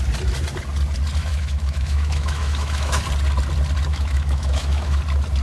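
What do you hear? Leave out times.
Jeep driving slowly down a snowy, muddy trail, heard from inside the cab: a steady low engine and drivetrain rumble, with tyres working through snow and mud and scattered knocks and rattles as the Jeep rolls over the rough ground.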